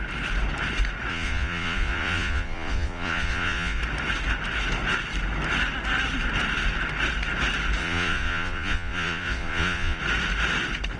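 Wind noise on a helmet-mounted GoPro as the horse is ridden along: a constant loud hiss over a low rumble, with irregular small knocks.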